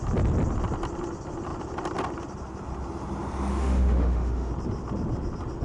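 Wind buffeting the microphone over the engine and tyre noise of a vehicle driving along a road. A deeper hum swells briefly about three seconds in.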